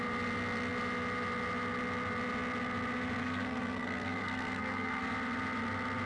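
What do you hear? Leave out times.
Suzuki Hayabusa 1300 inline-four motorcycle engine in a race car, heard onboard, running hard at high revs.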